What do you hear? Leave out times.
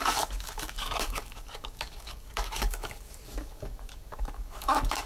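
Clear plastic wrapping on a 2016 Topps Triple Threads baseball card pack crinkling and tearing as it is peeled off by hand, in irregular bursts of rustling.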